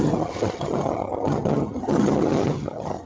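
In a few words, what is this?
firecrackers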